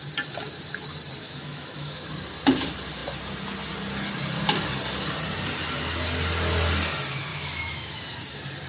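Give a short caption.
Steel ladle stirring thickened milk in a stainless steel pot: liquid swishing, with a few sharp knocks of the ladle against the pot.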